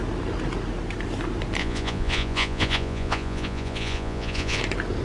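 A new Cricut fabric blade's packaging being opened by hand: a run of irregular light clicks and rustles.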